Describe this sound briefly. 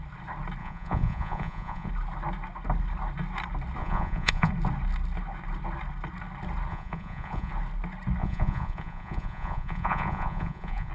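Outrigger canoe under paddle: water rushing along the hull and paddle blades splashing, with a few sharper splashes, over a steady rumble of wind on the microphone.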